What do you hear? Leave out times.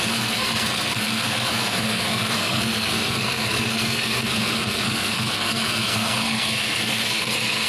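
Aftermarket fuel-injected car engine idling steadily. Its crank-trigger number-1 tooth angle is set to 60 degrees, the setting that put the timing light right on the mark.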